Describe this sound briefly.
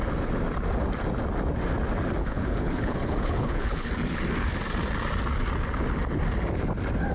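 Wind buffeting a GoPro Hero 9's microphone over the steady rumble of a Pace RC295 mountain bike's tyres rolling down a gravel singletrack.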